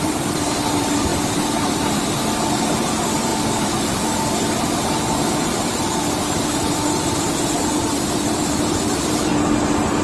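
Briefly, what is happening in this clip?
Kolbus KM 600 perfect binder's gathering line running: a steady mechanical clatter over a low hum.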